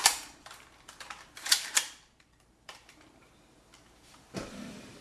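Sharp plastic clicks and clacks of an airsoft pistol being handled and readied. There is a loud clack just after the start, a cluster of clacks about one and a half seconds in with lighter ticks in between, and a dull thump near the end.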